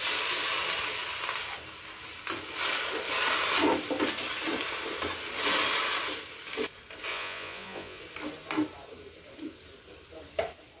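Broccoli florets and carrot slices sizzling in a hot honeycomb-textured steel wok with a little water, stirred with a spatula that clatters and scrapes against the pan every second or so. The sizzling fades toward the end.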